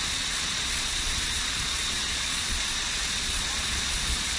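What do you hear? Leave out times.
A small waterfall cascading in thin streams down a steep rock face: a steady, even hiss of falling water.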